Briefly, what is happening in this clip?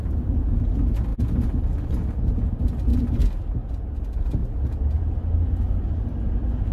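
Car driving: steady low engine and road rumble.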